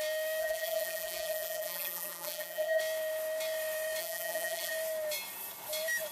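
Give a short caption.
A miniature two-foot-gauge locomotive is running with a steady rumble and hiss.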